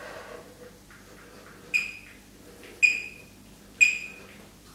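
Workout interval timer counting down: three short high beeps about a second apart, then a louder, longer beep beginning right at the end, marking the end of the hold and the switch to the next exercise.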